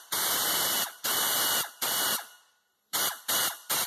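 A power wrench run in stop-start bursts, driving in the engine-to-transmission bellhousing bolts without fully tightening them. There are three longer bursts of loud hissing whirr, then three quick short blips near the end.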